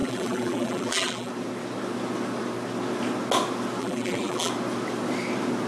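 Three short, sharp clicks spaced a second or two apart, the first the loudest, over a faint steady hum.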